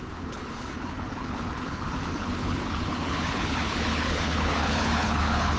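A road vehicle approaching, its engine and tyre noise growing steadily louder.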